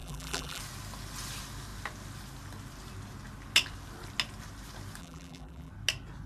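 Wooden spatula stirring and scraping chunks of yogurt-marinated chicken around an aluminium pot, the chicken frying with a steady sizzle that fades near the end. About halfway through the spatula knocks sharply against the pot three times.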